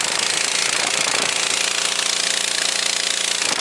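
Small engine of a fire-skid water pump running steadily at full throttle, driving the pump with water flowing through a cracked-open recirculation valve.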